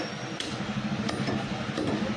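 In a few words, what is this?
meat cleaver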